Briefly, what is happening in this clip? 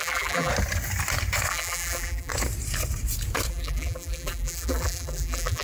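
Hands handling a plastic packaging tray, a paper manual and a toy remote control: a run of small sharp clicks and taps.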